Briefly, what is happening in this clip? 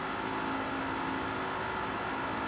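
Dell XPS 9570 laptop's cooling fans running fast, a steady whir with a humming tone, one fan sounding bad and rough: the fan is wearing out and making the annoying noise that needs a fan replacement.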